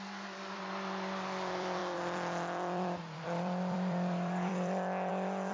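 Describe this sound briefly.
Citroën Saxo VTS's 1.6-litre 16-valve four-cylinder engine worked hard through an autoslalom, revs climbing and dropping sharply several times with throttle lifts and gear changes.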